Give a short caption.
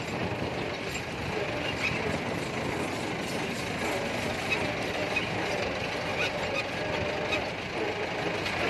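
Massey Ferguson 375 tractor's four-cylinder diesel engine running steadily under way as the tractor drives over rough ploughed ground, with a few brief knocks.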